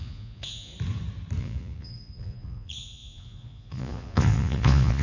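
Basketball being dribbled on a hardwood gym floor, its bounces echoing in the hall, with quicker, louder bounces from about four seconds in. High sneaker squeaks on the wood come in between, each lasting up to about a second.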